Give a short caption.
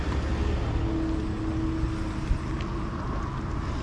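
Cars and pickup trucks passing close by on a paved road: a steady rush of tyre and engine noise.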